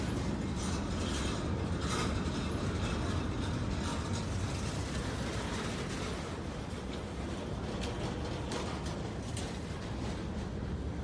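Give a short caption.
Norfolk Southern intermodal freight train's container and trailer cars rolling past at close range: a steady rumble of steel wheels on rail, with scattered clicks and clanks from the wheels and couplings.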